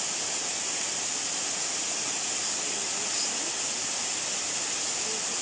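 Steady rushing of a small waterfall cascading in several streams over rock ledges.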